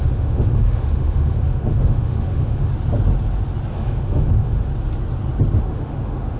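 Steady deep road and engine rumble of a car driving at speed, heard from inside the cabin, with a few faint knocks.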